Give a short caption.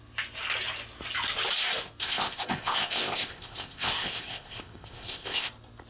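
Water splashing in a plastic kiddie pool as a monitor lizard scrambles out of it.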